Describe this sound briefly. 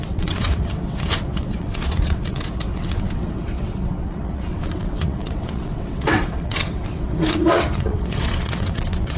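Plastic 3x3 Rubik's cube being turned by hand, its layers clicking and clacking in an irregular series of quick turns, with a few louder clacks.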